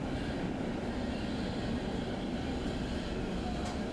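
1960 PCC tram running along the track, heard on board: a steady low rumble of the moving tram with no separate knocks or squeals.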